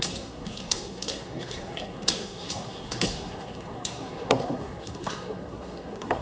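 Scattered sharp clicks and taps, irregularly spaced, over a steady low hum.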